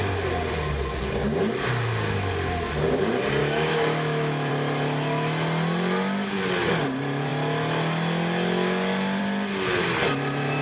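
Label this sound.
car engine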